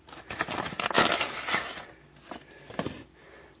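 Paper envelope rustling and crinkling as it is handled and opened, with a few light clicks, busiest in the first two seconds and then dying down.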